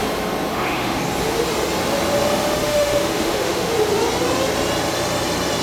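Machinery running in a machine shop: a steady mechanical whir with a whining tone that slowly rises and falls in pitch. A quick rising whine comes about half a second in.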